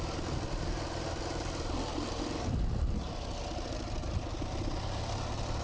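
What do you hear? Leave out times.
Ural Tourist sidecar motorcycle's flat-twin engine running while under way, with heavy wind noise on the microphone.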